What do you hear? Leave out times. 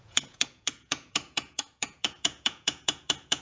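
A small hammer strikes a steel punch held in the eye of a loose ball peen hammer head clamped in a vise, working the eye so the head will fit its handle more tightly.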